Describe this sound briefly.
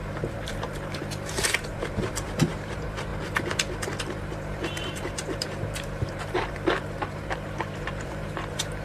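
Close-miked eating sounds: slurping and wet chewing of enoki mushrooms soaked in red chili oil, with many short mouth clicks and smacks.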